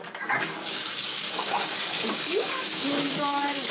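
Water running from a tap, a steady hiss that starts about a second in, with a few short pitched tones around three seconds in.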